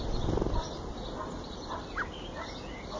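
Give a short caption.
Starlings' wings flapping close by as they land and take off, in three flurries.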